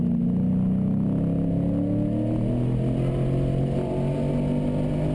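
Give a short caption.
Car engine heard from inside the cabin, driven hard at track speed. Its pitch climbs repeatedly under throttle and falls back at gear changes and braking.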